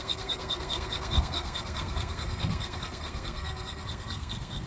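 Seagull-shaped RC ornithopter's motor and flapping-wing drive buzzing with a fast, even pulse. It grows fainter over the last few seconds as the model flies off, with low gusts of wind on the microphone.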